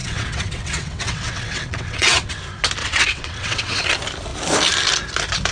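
Sandpaper rubbed by hand along a hard, dense snakewood knife handle: faint, irregular scratchy strokes, a few louder ones near the middle and toward the end, over a low steady hum.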